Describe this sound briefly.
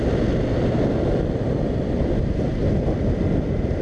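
Steady rush of wind buffeting a helmet-mounted camera at riding speed, with a BMW F750GS motorcycle's engine and tyre rumble underneath, running at an even pace without sharp changes.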